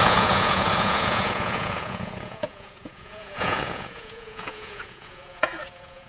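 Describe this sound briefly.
Thick palm fruit pulp sizzling loudly as it lands in a hot kadai.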